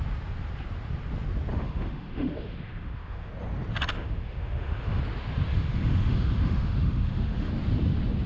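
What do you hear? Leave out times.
Airflow buffeting the action camera's microphone during a tandem paraglider flight.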